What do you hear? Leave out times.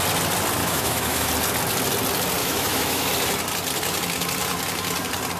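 Monster truck engines idling loudly and steadily.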